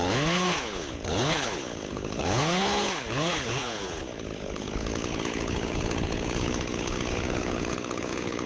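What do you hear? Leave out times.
Chainsaw revved up and down a few times.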